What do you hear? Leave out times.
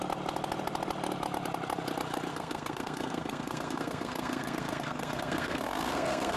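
Rotax 399cc two-stroke twin snowmobile engine running on a go-kart, newly brought back to running after being blown up. It is revved repeatedly.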